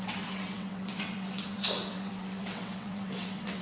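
Steady low hum of an overhead projector's cooling fan running, under rustling and handling of paper and objects on a table. A sharp click with a short ring a little under two seconds in.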